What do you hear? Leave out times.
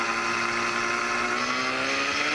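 Sport motorcycle engine heard from a bike-mounted camera.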